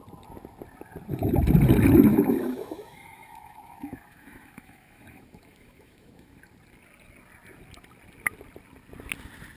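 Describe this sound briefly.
Water sloshing and gurgling around a camera in a waterproof housing held underwater and at the waterline of a yacht's hull, muffled by the housing.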